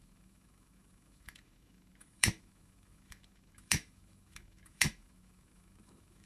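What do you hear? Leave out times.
Disposable flint lighter being flicked.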